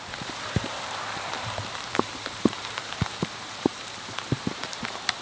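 Rain falling: a steady hiss with scattered close drops ticking at irregular intervals.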